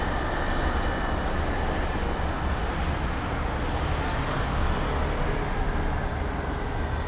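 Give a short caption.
Busy city road traffic.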